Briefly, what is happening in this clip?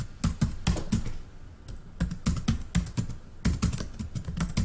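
Typing on a computer keyboard: a fast, irregular run of keystroke clicks.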